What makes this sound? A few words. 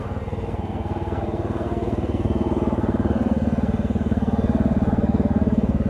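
motorcycle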